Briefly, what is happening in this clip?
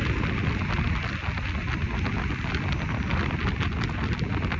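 Loud, gusting wind buffeting the microphone, a rough rumbling noise that rises and falls throughout.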